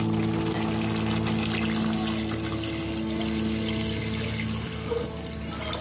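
Water poured in a steady stream into a pot of chicken curry with potatoes and green papaya, splashing into the gravy, over a steady low hum.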